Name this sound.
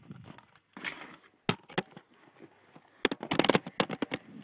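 Nerf blaster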